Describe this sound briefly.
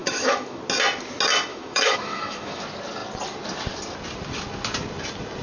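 A metal ladle scraping and clanking against a steel pan as food is spooned out into a steel container.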